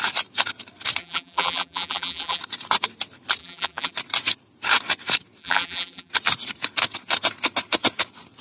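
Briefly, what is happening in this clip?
Polystyrene foam block being gouged and scraped with a thin metal rod to bore a hole: rapid, irregular scratchy strokes in runs with short pauses.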